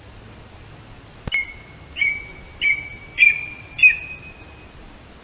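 Lesser spotted eagle calling: a run of five high, piping notes about two-thirds of a second apart, growing louder, the last one drawn out. A sharp click comes with the first note, and a steady hiss underlies it all.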